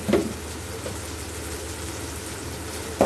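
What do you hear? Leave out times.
Tomatoes and green chillies frying in oil in a pan over a gas flame, a steady low sizzle with occasional sharp clicks.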